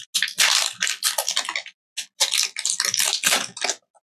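Foil wrapper of a Pokémon card booster pack crinkling and tearing as it is opened, a run of irregular crackly rustles.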